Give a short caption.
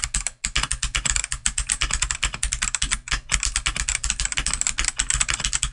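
Steady, fast typing on a stock Redragon K673 Pro 75% mechanical keyboard with Redragon Red linear switches and double-shot ABS OEM-profile keycaps: a continuous stream of key clacks, broken by a couple of brief pauses.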